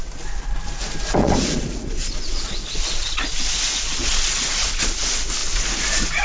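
A rooster crowing: one held crow begins near the end. Before it comes a brief noise about a second in.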